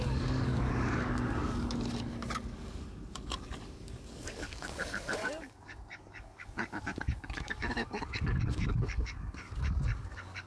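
Farm birds calling, with a run of sharp clicks and knocks through the second half.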